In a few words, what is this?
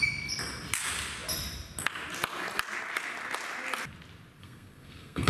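table tennis ball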